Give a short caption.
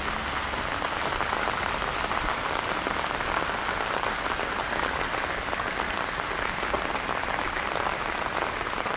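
Steady rain falling, a dense even hiss of many small drops.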